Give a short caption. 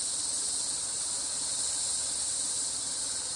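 Steady, high-pitched drone of insects, an unbroken shrill hiss that does not change.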